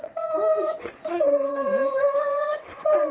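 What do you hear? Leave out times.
Siberian husky howling in three or four long, held notes: a steady higher pitch with a lower tone wavering beneath it, with brief breaks between notes.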